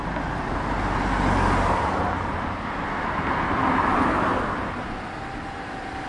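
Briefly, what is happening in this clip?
Road traffic on a city street: cars and other motor vehicles driving past one after another, each swelling and fading.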